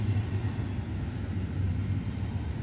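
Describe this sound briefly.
Double-stack intermodal container train rolling past: steady rumble and clatter of the well cars' wheels on the rails.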